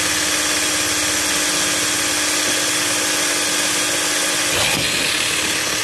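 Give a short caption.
Cordless drill running a wood drill bit through a wooden wall panel.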